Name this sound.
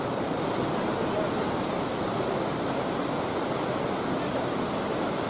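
waterfall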